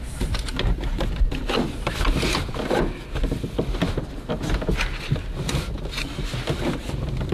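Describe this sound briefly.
Seatbelt webbing being pulled through a plastic infant car-seat base and the base pressed down and shifted on the seat: an irregular run of rustles, clicks and light knocks.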